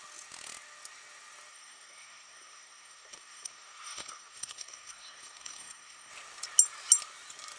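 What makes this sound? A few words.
spray can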